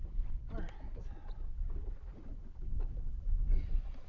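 Wind rumbling on the microphone over choppy water lapping against a boat's hull.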